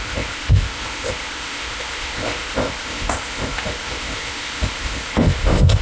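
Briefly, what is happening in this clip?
Hollow plastic fresh-water tank bumping and scraping against the sides of its compartment as it is wrestled up and out.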